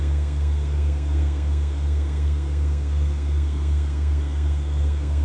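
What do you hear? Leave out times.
Diesel locomotive engine idling with the train at a standstill.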